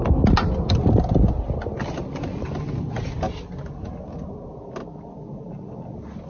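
Rumbling handling noise and knocks on the phone, loud for the first second and a half, then faint scattered clicks and rustles. No engine is running.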